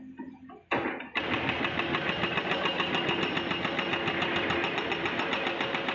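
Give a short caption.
Hydraulic breaker on a Volvo EC330BLC excavator hammering rock: a few separate knocks.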